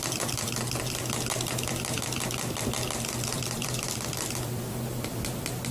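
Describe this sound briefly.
Metal fork stirring a drink in a tall glass, clinking rapidly and continuously against the glass as pre-workout powder is mixed into energy drink.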